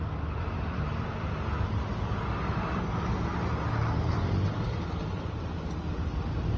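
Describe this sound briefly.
Diesel tractor engines driving past one after another in a procession, each engine note swelling as it nears and fading as it goes by, with crowd chatter underneath.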